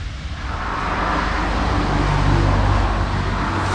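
A road vehicle approaching: a steady rumble and noise that grows louder over about three seconds.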